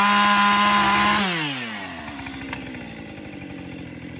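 Chainsaw running at high revs, then the revs fall away about one and a half seconds in and it runs on steadily at a lower speed, quieter.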